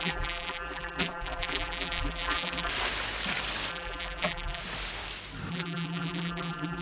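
Shallow seawater splashing and churning as people wade and shove a wooden boat through the surf, with a few small knocks. About five and a half seconds in, this gives way to a low, steady hum.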